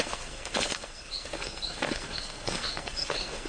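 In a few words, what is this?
footsteps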